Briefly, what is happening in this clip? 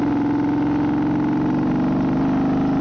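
Moto Guzzi V35's air-cooled V-twin engine running steadily under load, its pitch rising slowly as the bike picks up speed.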